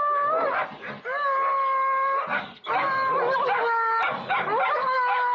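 German Shepherd howling in distress as a larger black dog bites at its head and neck: about four long, steady, high cries of around a second each, with short broken yelps between them.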